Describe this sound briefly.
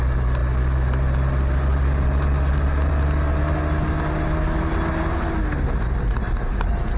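Land Rover Series 2a ambulance driving, heard loud from inside the cab: a steady engine drone with clicking rattles.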